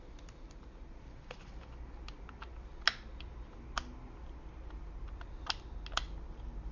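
Scattered light clicks and taps of a blade being fitted into a Makita 4329 jigsaw's blade holder, with a few sharper clicks about three and four seconds in and twice near the end.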